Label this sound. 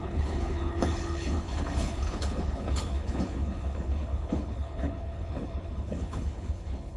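freight train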